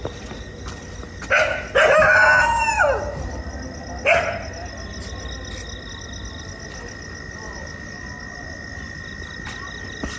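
A domestic animal calling: a short sharp call, then a longer call of about a second that rises and falls in pitch, then another short call.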